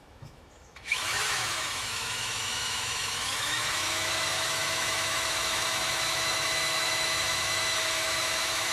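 Corded electric drill boring into hardwood: after a short quiet spell it starts about a second in, its motor whine rising over a couple of seconds, then running steadily at full speed.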